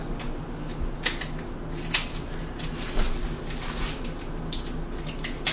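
Scissors snipping through a turkey's plastic wrapper, with the plastic crinkling: scattered short clicks and rustles.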